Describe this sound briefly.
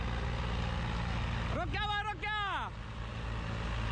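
Diesel tractor engines of a Sonalika DI-35, a Farmtrac 60 EPI and a John Deere 5036 D running hard under load, pulling against each other on a chain in a tug of war. Their steady low drone runs on throughout.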